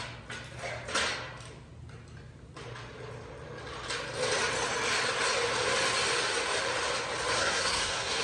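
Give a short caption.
Welding arc: a few short bursts, like tack welds.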